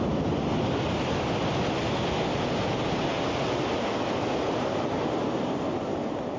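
A train passing close along the station platform at speed: a loud, steady rush of air and wheel noise that eases slightly near the end.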